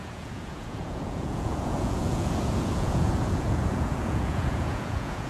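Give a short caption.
Rough sea in a storm.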